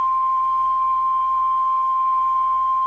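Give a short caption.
Broadcast line-up test tone: a steady 1 kHz sine tone played with colour bars to set audio levels. It holds one unchanging pitch at a constant loud level, with a faint low hum beneath it.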